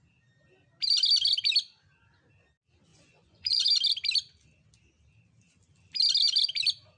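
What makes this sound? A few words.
songbird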